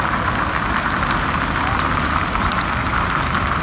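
Steady outdoor hiss with faint scattered ticks and a low rumble underneath.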